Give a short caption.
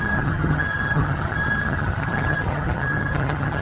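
Semi-truck's backup alarm beeping as the tractor-trailer reverses.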